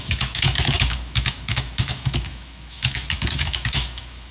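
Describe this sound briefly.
Computer keyboard typing: quick runs of keystrokes broken by short pauses.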